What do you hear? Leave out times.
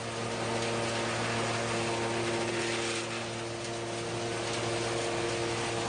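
Belt-driven wood sawdust machine running steadily with a loud, even hum and whirr. A few brief louder bursts of noise break through, as wood is fed in and ground.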